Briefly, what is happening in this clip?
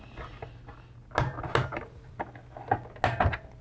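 Plastic case of a TRS-80 Model 100 being pried apart with a plastic spudger: scattered sharp plastic clicks and snaps as the case tabs are worked loose.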